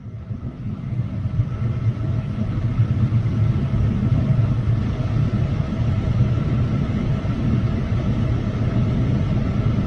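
Steady rush of airflow heard inside a glider's cockpit in flight, fading in just after a brief gap at the start, with a faint steady tone above it.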